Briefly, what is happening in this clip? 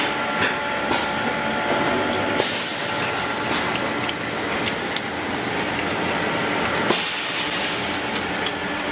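Automatic wooden spoon hot pressing machine (ASP-300A) and its metal conveyor running: a steady mechanical din broken by frequent, irregular clicks and knocks as the wooden spoons are handled and carried along.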